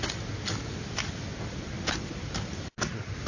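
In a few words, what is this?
tapping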